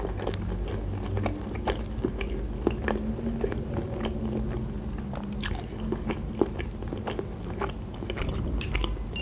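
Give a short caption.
Close-miked chewing of sushi rolls: soft, irregular mouth clicks and smacks as the food is chewed with the mouth closed.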